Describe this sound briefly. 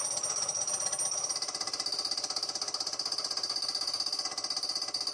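Milling machine fly-cutting the top face of a hard cast iron exhaust manifold with a Criterion adjustable fly cutter and carbide tool: steady machine running with the repetitive hammering of the interrupted cut and a high whine.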